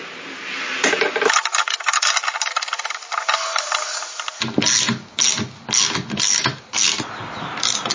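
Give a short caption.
Metal parts of a belt grinder being handled and fitted: the steel base and a thick aluminum brace clicking and knocking together.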